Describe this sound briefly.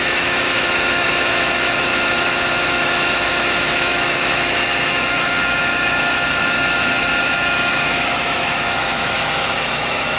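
Rebuilt Kitagawa S1243-28 rotary hydraulic cylinder running on a test stand with its hydraulic supply connected: a steady mechanical hum and hiss with several constant tones, unchanging throughout.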